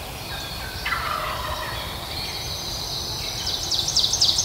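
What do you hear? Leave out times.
Wild turkey gobbler gobbling in spring woods.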